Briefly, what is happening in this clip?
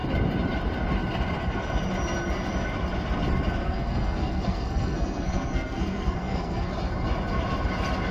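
Railway diesel engine running steadily, a continuous heavy drone that holds the same pitch throughout.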